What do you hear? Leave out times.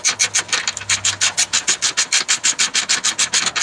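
A wrench backing off the 10 mm tensioner screw on a Ski-Doo R-Motion skid's rear idler.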